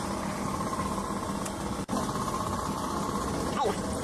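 A machine running steadily with an even hum, broken for an instant about two seconds in. A short, loud sound falling in pitch comes near the end.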